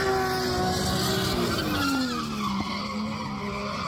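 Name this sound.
drift car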